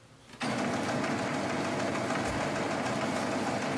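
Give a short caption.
Xerox B230 laser printer starting up after being switched on.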